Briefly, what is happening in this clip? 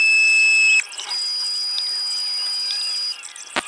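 Small benchtop metal lathe running with a steady high whine while it turns an aluminium moped cylinder head.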